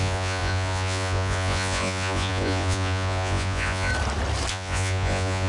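An engine running steadily with a low hum, with scattered clicks and knocks as a firefighting suction hose and its metal coupling are handled.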